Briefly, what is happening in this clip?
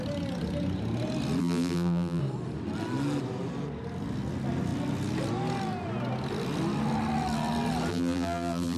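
Demolition-derby cars' engines running and revving together, many at once, with pitches rising and falling throughout.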